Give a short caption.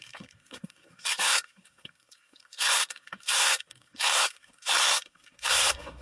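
Knit fabric rubbing and rustling in several short bursts as it is pushed under an overlocker's presser foot.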